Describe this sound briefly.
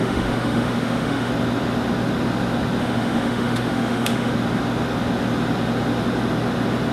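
Shinco 8,000 BTU portable air conditioner running on high with its compressor on: a steady rush of blown air over a low hum.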